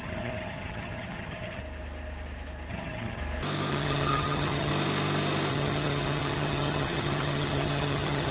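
Steady electrical or mechanical hum with no other events. About three seconds in it switches abruptly to a different, higher-pitched steady hum.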